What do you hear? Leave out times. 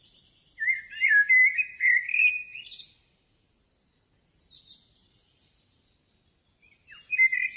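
A songbird singing: two loud warbled phrases of quickly changing pitch.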